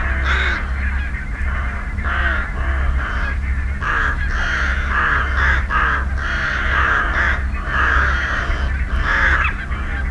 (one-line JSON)
{"title": "Dumfries, UK - covid soundscape ...", "date": "2022-01-30 07:56:00", "description": "covid soundscape ... dummy head with in ear binaural luhd mics to olympus ls 14 ... folly pond ... bird calls from ... rook ... jackdaw ... crow ... wigeon ... whooper ... mute swans ... barnacle ... canada ... pink-footed geese ... teal ... mallard ... wren ... chaffinch ... pheasant ... unattended extended time edited recording ... background noise ...", "latitude": "54.98", "longitude": "-3.48", "altitude": "8", "timezone": "Europe/London"}